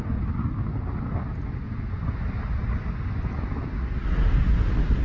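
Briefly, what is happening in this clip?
Atlas V rocket's RD-180 first-stage engine heard during its climb after liftoff.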